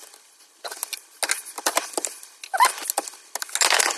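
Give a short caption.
Laptop motherboard and plastic case creaking and squeaking in short bursts.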